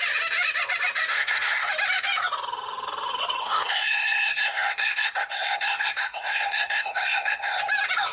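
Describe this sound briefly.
Laughing kookaburra calling: long, loud runs of rapid, repeated chuckling notes.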